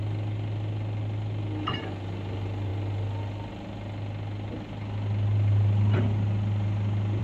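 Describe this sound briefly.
JCB 210LC crawler excavator's diesel engine running steadily as it swings and digs.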